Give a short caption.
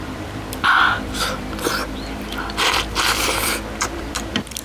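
A person eating close to the microphone: irregular chewing and biting of pork trotter, potato and rice, with scattered sharp clicks of chopsticks against the bowl.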